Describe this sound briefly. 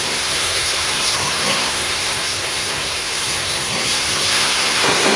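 Onion, ginger and garlic paste sizzling in hot oil in a metal kadai as it is poured in and stirred.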